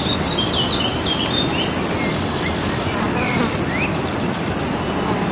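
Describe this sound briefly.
Meadow insects.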